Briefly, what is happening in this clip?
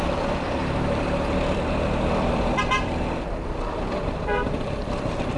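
Scooter engine running under way, heard from on the scooter with road noise.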